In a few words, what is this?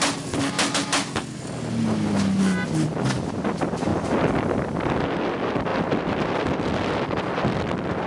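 car engine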